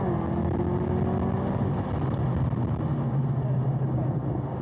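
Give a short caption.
Chevrolet Camaro ZL1 1LE's supercharged 6.2-litre V8 under hard acceleration on a race track. The engine note climbs in pitch several times, and each climb breaks off sharply as the driver shifts up or lifts.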